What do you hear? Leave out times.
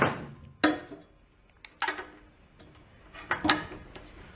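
A hammer striking the metal pump housing of a pressure washer again and again, trying to knock the pump loose from the engine shaft. The blows come in bursts.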